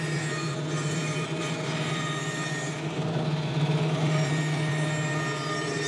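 Bandsaw running steadily with a constant motor hum as a board is fed past the blade against the fence, ripping off a thin strip of wood.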